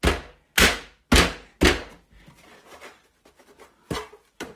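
Four sharp knocks on a hard white plastic LEGO storage box (IKEA BYGGLEK), about half a second apart, as it is handled by hand. Then quieter plastic rubbing and a couple of small clicks as the lid is lifted.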